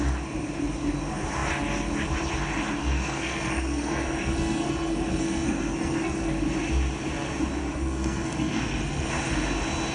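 A Boeing 767-300ER freighter's twin turbofan engines run steadily as it taxis, with a constant hum and a thin high whine over an uneven low rumble.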